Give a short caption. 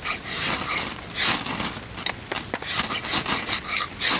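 Ferrocerium fire-starter rod scraped again and again onto a bundle of feather-stick shavings, throwing sparks to light them.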